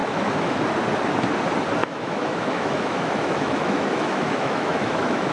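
Steady rush of river water, with a brief dip about two seconds in.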